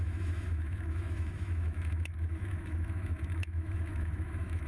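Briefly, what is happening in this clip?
Steady, loud, low rumble of road vibration and wind picked up by a seat-post-mounted GoPro camera in its housing on a moving bicycle, with a few light clicks from the mount over bumps.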